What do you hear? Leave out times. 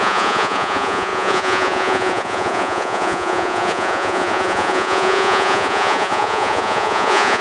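Car engine and tyre noise while driving through a road tunnel.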